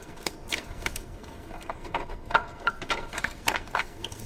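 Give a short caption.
Scattered clicks, taps and light rattles of a sensor wire and plastic engine-bay parts being handled, as a new camshaft position sensor's wire is fed back through a BMW M54 engine bay.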